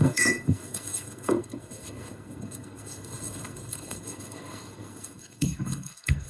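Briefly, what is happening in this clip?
Kitchen handling sounds.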